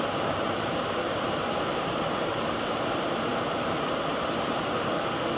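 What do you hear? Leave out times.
Steady hiss of background noise with nothing else in it, even and unchanging throughout.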